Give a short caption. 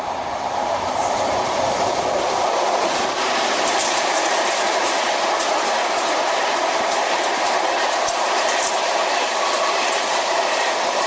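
A Class 60 diesel locomotive passing with a long train of covered hopper wagons while a Class 47 diesel passes the other way on the adjacent track, wheels clicking rapidly over the rails.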